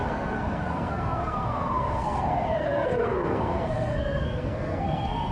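Several emergency-vehicle sirens wailing at once, each slowly rising and falling in pitch, over a steady hum of city noise.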